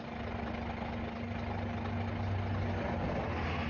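A truck engine idling nearby: a steady low hum with one constant tone, growing a little louder over the few seconds.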